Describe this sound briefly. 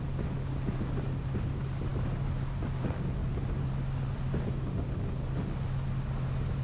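Boat running across open water: a steady low engine drone under heavy wind noise on the microphone.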